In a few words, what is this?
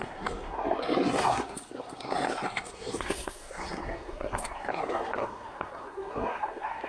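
water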